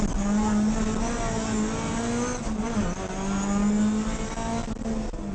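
Ford rally car's engine running hard at high revs, heard from inside the cockpit. The revs jump up at the start and dip briefly about three seconds in before climbing again.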